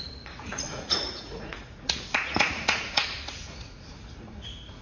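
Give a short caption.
Celluloid-type table tennis ball clicking off paddles and the table in a short rally, some hits with a brief high ping.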